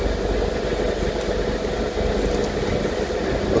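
A car's engine idling with a steady low hum and a faint steady whine, heard from inside the car while it sits nearly still.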